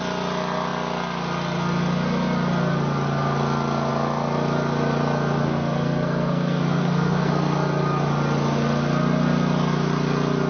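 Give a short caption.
Cub Cadet RZT zero-turn mower's Kawasaki engine running steadily, its pitch rising and falling a little as the machine is driven.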